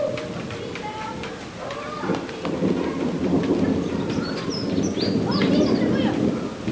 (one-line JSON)
{"title": "Mortsel, Mortsel, België - garden", "date": "2015-06-05 18:00:00", "description": "this recording is made in my garden by 2 microphones\nthose microphones record each day automatic at 6, 12, 18 & 24", "latitude": "51.16", "longitude": "4.47", "altitude": "18", "timezone": "Europe/Brussels"}